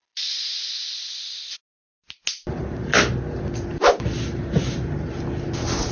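A high hiss that fades over about a second and a half, set in dead silence. Then the room tone comes back with one loud, sharp click and a few softer knocks.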